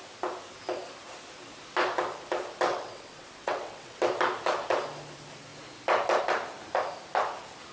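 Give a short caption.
Chalk writing on a chalkboard: clusters of short taps and scratches as letters are written, group after group.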